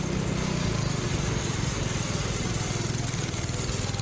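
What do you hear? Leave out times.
Modified riding lawn mower (mud mower) engine running steadily under way.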